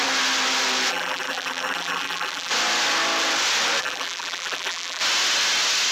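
Arctic Cat drag snowmobile's multi-cylinder two-stroke engine running very loud through its expansion-chamber pipes. It is revved on the throttle, so its note rises and falls.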